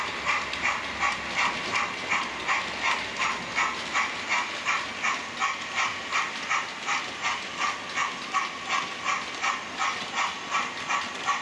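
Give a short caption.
Model steam locomotive hauling a goods train.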